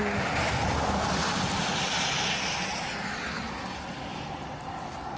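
A vehicle passing on a wet road: a loud hiss of tyres on wet pavement that sets in suddenly, then slowly fades away over the next few seconds.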